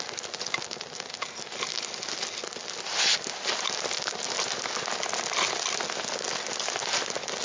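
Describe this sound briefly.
Small campfire of dry twigs and curled wood shavings crackling as it catches, a dense run of irregular snaps and pops over a soft hiss, with a few louder snaps.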